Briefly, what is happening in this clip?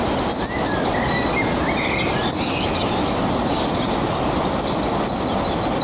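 Outdoor ambience.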